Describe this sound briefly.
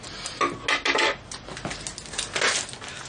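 Scissors cutting at packing tape on a cardboard box: a few sharp metallic snips and clicks.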